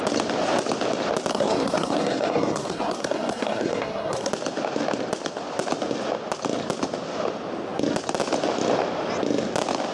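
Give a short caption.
Dynasty 'Stars over Paris' consumer fireworks cake firing a dense, irregular string of sharp bangs as its shots burst overhead.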